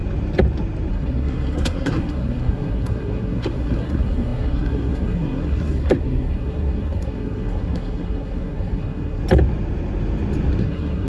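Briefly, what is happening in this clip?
Truck engine and road noise heard from inside the cab while driving: a steady low rumble, broken by a few short knocks and rattles.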